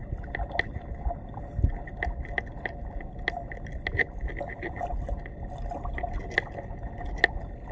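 Barefoot footsteps squelching and splashing through shallow water over soft mud, with many short irregular clicks over a steady low rumble.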